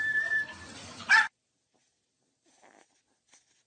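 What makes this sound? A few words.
dogs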